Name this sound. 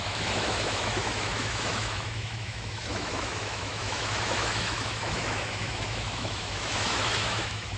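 sea waves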